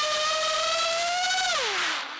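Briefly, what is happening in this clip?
Brushless motors of a 5-inch FPV racing quadcopter whining, heard from on board.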